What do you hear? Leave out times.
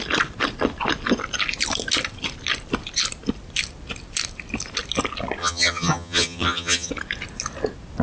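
Close-miked chewing of soft, broth-soaked spicy fish cake: a steady run of short, wet mouth clicks.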